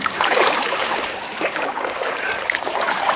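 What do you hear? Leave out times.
Kayak paddling: the paddle blade dips and splashes, and water trickles and laps along the hull, stroke after stroke.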